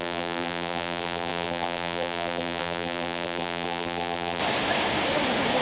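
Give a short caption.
Waterfall rushing steadily, a continuous even roar of falling water, with faint indistinct voices of people in the background.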